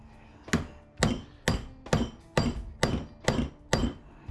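Claw hammer pounding a transformer's copper coil held on a bench vise: about eight sharp metal blows, roughly two a second, each ringing briefly.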